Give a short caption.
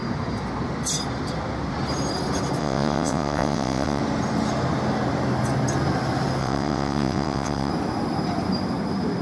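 Škoda 30T ForCity Plus tram running along the track close by.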